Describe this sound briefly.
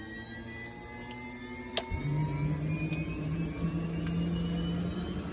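Jet engine spooling up: a whine of several pitches that climbs slowly and steadily, with several sharp clicks along the way.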